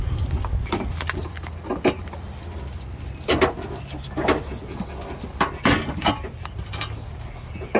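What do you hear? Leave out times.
Plastic push-pin retainers being pried and popped out of a car's bumper cover with a plastic trim tool.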